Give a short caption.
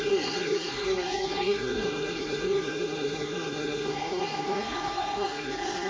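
FLDM F3 CNC router's spindle running with a steady high whine as the machine cuts a wood-based board.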